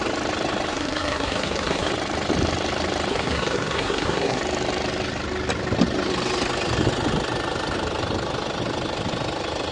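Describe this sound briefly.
Isuzu 4BJ1-T 2.8-litre direct-injection turbo-diesel idling steadily, heard under the open hood.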